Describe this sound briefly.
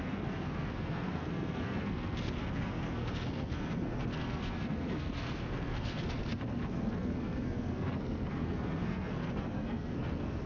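ATV engine running steadily while the quad is ridden along a dirt trail, with wind buffeting the microphone.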